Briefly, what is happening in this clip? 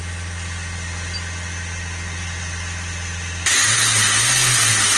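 Renault Trafic 1.6 dCi four-cylinder diesel engine held at about 3,000 rpm to clear its freshly cleaned DPF. It runs steadily as heard from the cab.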